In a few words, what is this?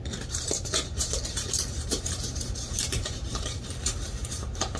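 handling noise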